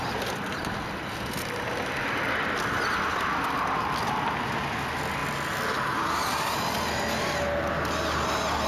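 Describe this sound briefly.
Electric motor and gearbox of a radio-controlled scale rock crawler whining as it climbs.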